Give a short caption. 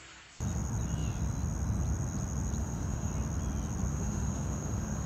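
Insects shrilling in one steady high-pitched tone, with a few short bird chirps over it and a low rumble underneath.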